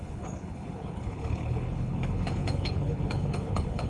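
Backhoe loader's diesel engine running steadily while it loads a steel dump-truck body. A run of sharp metallic clinks and knocks starts about halfway through, from the bucket and spoil meeting the tipper bed.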